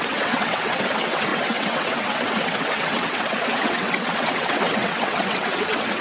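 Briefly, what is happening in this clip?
A shallow river rushing steadily over rocks.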